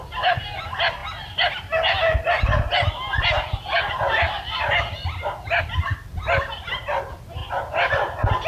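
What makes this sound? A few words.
dog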